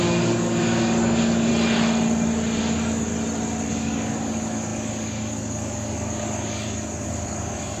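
Cessna 182 Skylane's single piston engine and propeller droning in a steady tone, fading as the plane flies away.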